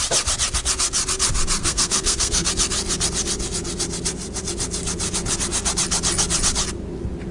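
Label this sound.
scrub brush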